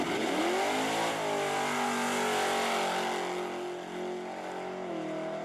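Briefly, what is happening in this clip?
Drag race cars launching and accelerating hard down the track, engines revving up in rising pitch and dropping back at each gear change. Three separate runs follow one another, each starting abruptly.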